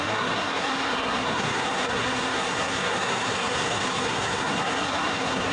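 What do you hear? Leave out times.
Milling machine running, an end mill cutting along the edge of a metal block held in a vise.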